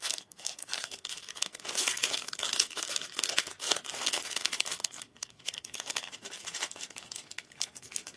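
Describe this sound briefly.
Plastic wrapper of a Nut&Go nut bar crinkling and tearing as it is handled and opened by hand, a dense run of small crackles.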